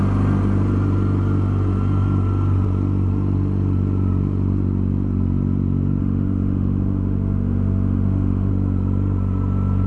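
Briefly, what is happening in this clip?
2007 Yamaha FZ1S's inline-four engine idling steadily through an Akrapovič slip-on exhaust.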